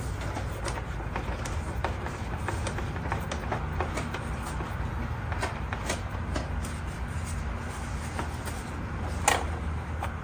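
Small metal hand tool working a fastener on a motorcycle's plastic side panel: light, irregular clicks and scrapes, with one sharper click about nine seconds in, over a low steady hum.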